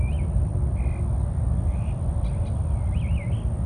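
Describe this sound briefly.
Wild birds calling, a string of short wavering chirps repeated through the whole stretch, over a steady low rumble and a constant thin high-pitched tone.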